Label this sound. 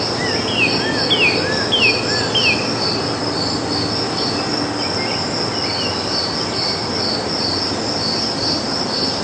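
cricket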